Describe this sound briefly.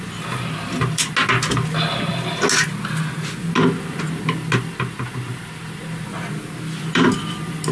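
Small metal parts of an AR-15 lower receiver clicking and scraping as fingers work a spring-loaded front pivot pin and its detent into place. The clicks are irregular.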